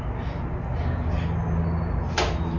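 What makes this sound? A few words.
room tone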